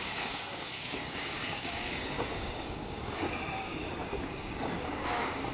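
Steam hissing from the cylinder drain cocks of C11 227, a steam tank locomotive, loudest in the first second and then thinning out. A sharp puff of steam comes about five seconds in.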